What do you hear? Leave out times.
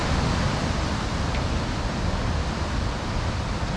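Sea waves breaking and washing, with wind rumbling on the microphone.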